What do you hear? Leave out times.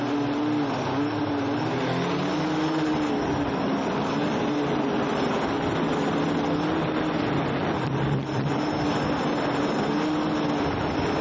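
Quadcopter's electric motors and propellers whining close to the onboard camera, their pitch wavering up and down as motor speed changes, over a steady hiss of rushing air.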